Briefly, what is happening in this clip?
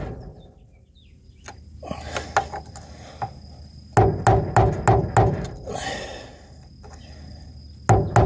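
A hammer striking an old screwdriver used as a chisel against a transmission tailshaft seal, the strokes ringing metal on metal. It is driving the leaking seal out of the extension housing.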